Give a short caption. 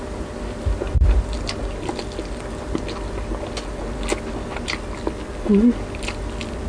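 Close-miked mukbang eating: biting into boiled pork rib meat and chewing it, with many small wet mouth clicks and smacks.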